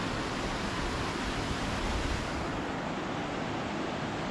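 Mountain stream rushing over granite rock: a steady water noise. It turns slightly duller a little under three seconds in.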